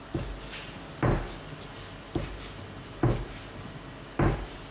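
Kitchen knife chopping down through raw pork slices onto a wooden cutting board while scoring them: five dull knocks about a second apart.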